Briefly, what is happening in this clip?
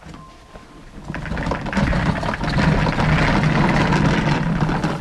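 Handling noise on the camera's microphone as it is turned by hand.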